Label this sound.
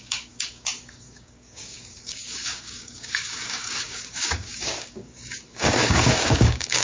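plastic bag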